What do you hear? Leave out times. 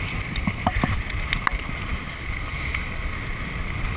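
Mountain bike rolling fast over a dirt singletrack: a steady rumble of tyres on dirt, with a few sharp clicks and clatters as the bike jolts over bumps and roots.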